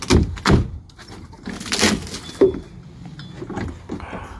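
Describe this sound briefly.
Rotten wooden deck boards being pried up with a long-handled steel deck wrecker bar.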